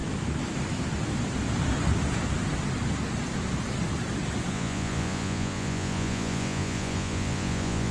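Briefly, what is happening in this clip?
Steady storm noise of wind and rough surf on a choppy sea, an even rushing hiss with no separate events.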